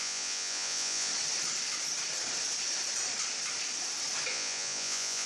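Steady hissing noise of packing-line machinery, with belt conveyors running through a checkweigher.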